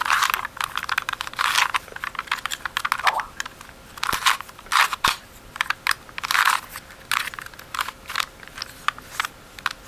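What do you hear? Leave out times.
Plastic Dino Cube being twisted by hand: runs of quick clicks and scrapes as its corners turn, broken by short pauses.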